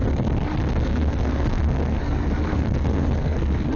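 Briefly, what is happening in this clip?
Brushless motors of a 3-inch FPV quadcopter, heard loud through its onboard microphone, whining over a heavy rush of noise, the pitch climbing and falling several times as the throttle changes.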